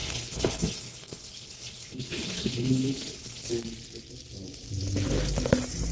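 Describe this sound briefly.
Bacon-wrapped meatloaf patties pan-frying in their grease: a steady sizzling hiss.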